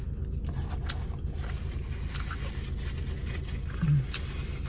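Steady low rumble of a parked car with its engine running, under faint mouth clicks and paper rustles from eating a sandwich. A short closed-mouth 'mm' comes about four seconds in.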